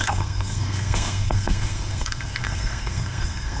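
Outdoor ambience: a steady low rumble, a few faint light clicks, and a faint, steady high insect trill.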